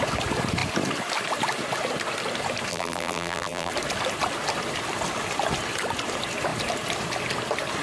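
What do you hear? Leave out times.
Swirling water of a whirlpool, a steady rushing, gurgling noise with scattered small clicks and splashes throughout.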